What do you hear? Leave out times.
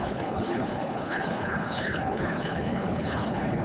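Birds calling over and over in short, high, downward-sliding chirps over a steady background hum.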